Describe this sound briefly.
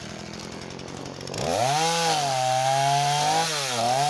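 Husqvarna 236e two-stroke chainsaw cutting firewood logs. It runs in three long bursts at full throttle, its pitch repeatedly dipping and recovering as the chain bites into the wood, and drops back to idle between the cuts.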